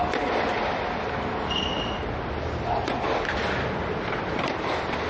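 Tennis balls being struck by rackets and bouncing on an indoor court, a few sharp pops over a steady background noise, with a brief squeak about one and a half seconds in.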